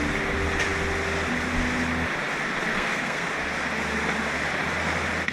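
Steady rush of flowing river water, an even, continuous hiss.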